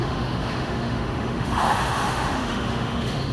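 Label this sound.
electric train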